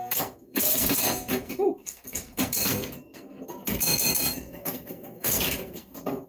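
Super Flite electromechanical pinball machine advancing its score at the end of a ball: relays and score reels clacking, with brief ringing tones, in five separate bursts.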